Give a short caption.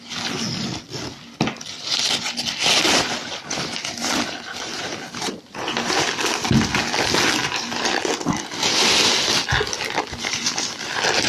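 Handling noise of unpacking: a mesh drawstring bag and paper or plastic wrapping rustling and crinkling around a plastic full-face snorkel mask, in irregular bursts with a few knocks of the mask's plastic shell.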